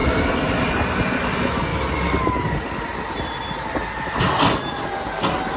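Caterpillar 992C wheel loader's diesel engine running hard, with thin drifting whines, as its raised bucket tips dirt into a truck trailer; a louder rattle about four and a half seconds in.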